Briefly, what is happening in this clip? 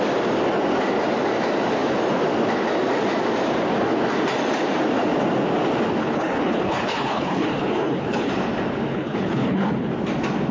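Alstom-built R160 subway train pulling out of the station: its electric traction motors give a whine that steps upward in pitch as it accelerates.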